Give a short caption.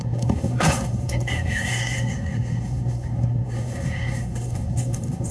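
Kittens playing with a toy mouse on a tile floor: scattered light clicks, rustles and small clatters.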